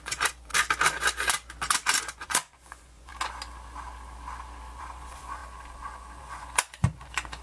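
Clicks and rattles of a cassette being loaded into an RCA personal cassette player and its door snapped shut. Then the player's small motor and tape mechanism run with a faint steady whir, and two sharp button clicks come near the end. The mechanism spins but does not play the tape properly, which the owner takes to be probably a belt issue.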